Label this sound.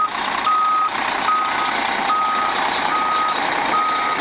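reverse alarm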